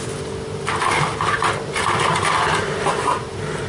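Plastic model-kit sprues being handled, with a light, irregular clatter and rustle of the styrene frames knocking together for about two and a half seconds.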